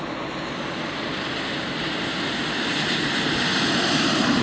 Soundscapes > Urban
Car passing by, recorded with a mobilephone Samsung Galaxy S25, recorded in windy and rainy evening in Tampere suburban area. Wet asphalt with a little gravel on top and car had wintertyres
tyres, car, city, driving